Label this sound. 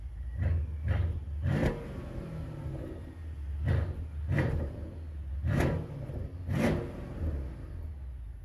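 car exhaust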